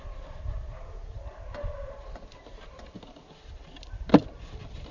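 Handling noise from hands working inside an RC boat hull: low rumbling and small clicks, with one sharp knock about four seconds in that rings briefly.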